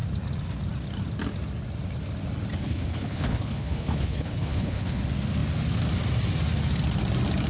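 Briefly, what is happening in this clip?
Many V-twin cruiser motorcycles running at low revs as they ride slowly past in a line, their engines overlapping into a loud, steady low rumble.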